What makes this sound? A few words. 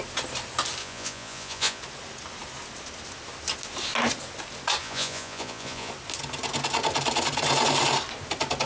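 file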